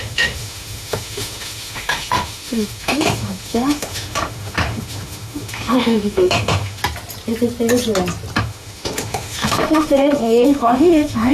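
Steel spoons clinking and scraping against stainless-steel plates and bowls, in sharp, irregular clinks.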